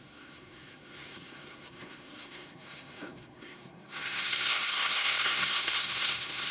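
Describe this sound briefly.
Cooked rice sizzling and crackling in a hot, oiled cast-iron skillet as it is pressed and spread with a wooden spatula.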